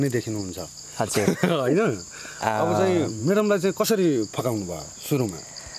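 Steady high-pitched insect chirring, unbroken behind continuous speech.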